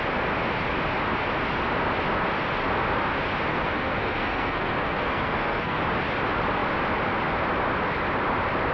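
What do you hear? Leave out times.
Mini Drak FPV quadcopter in flight, heard through its onboard camera: loud, steady wind and propeller noise.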